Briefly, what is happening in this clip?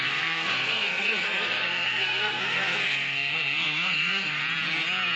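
Small two-stroke gas engines of 1/5-scale RC cars, a 34cc among them, buzzing as they race, their pitch rising and falling quickly as the throttle is blipped on and off.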